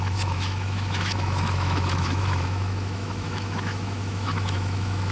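JCB 3DX backhoe loader's diesel engine running steadily with a low, even hum, with a few light clicks and knocks scattered over it.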